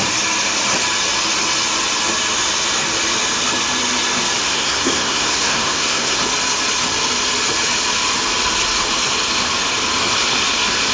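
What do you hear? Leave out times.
Steam locomotive hauling a passenger train, giving a loud, steady hiss of steam.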